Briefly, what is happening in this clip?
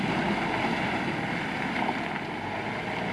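Land Rover Defender's engine running steadily under load as the 4x4 drives up a rutted dirt track.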